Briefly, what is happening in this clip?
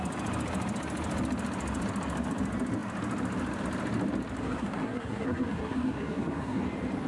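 Bruco Mela caterpillar coaster train running round its track, heard from on board: a steady rumble of its wheels on the steel rails.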